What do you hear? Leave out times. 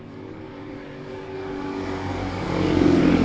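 Aermacchi Ala d'Oro 350's single-cylinder four-stroke engine running. It is blipped several times at low revs.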